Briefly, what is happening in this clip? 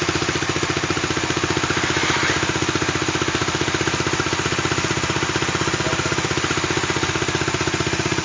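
Bajaj Pulsar 200NS's single-cylinder engine idling steadily.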